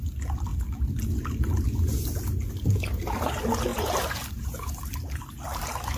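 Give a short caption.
Lake water trickling and dripping from a canoe paddle as it is stroked and lifted, in a few separate washes, over a steady low rumble.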